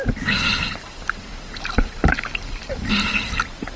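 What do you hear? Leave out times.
Water sloshing and splashing around a camera held at the water's surface, with irregular gurgling swells and scattered knocks.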